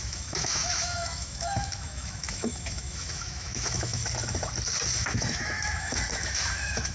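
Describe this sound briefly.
Knocks and thuds of a net fish trap (lú) being handled against a wooden boat's deck.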